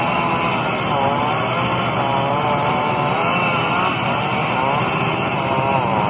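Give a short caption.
Two-stroke chainsaw cutting tree limbs, its engine pitch rising and falling over and over as the chain loads up in the wood and frees again.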